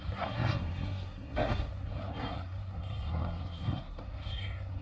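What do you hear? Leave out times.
JCB backhoe loader's diesel engine running with a low rumble.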